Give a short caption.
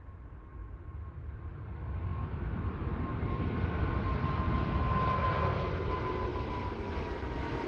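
Boeing 777-300ER's twin GE90-115B turbofans at takeoff thrust as the jet climbs out overhead.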